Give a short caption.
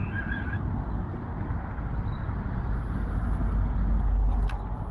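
Steady traffic noise from a nearby highway.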